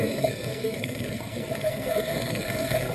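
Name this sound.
scuba bubbles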